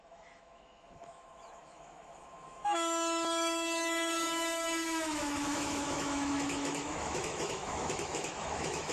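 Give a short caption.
Indian Railways WAP-4 electric locomotive hauling the 12695 Superfast Express through a station at speed.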